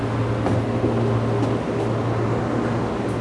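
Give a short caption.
Interior of a JR East 113-series electric train car.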